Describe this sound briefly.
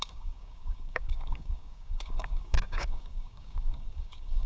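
Inflatable kayak bumping and scraping against a grassy, twiggy stream bank: scattered sharp knocks and rubs.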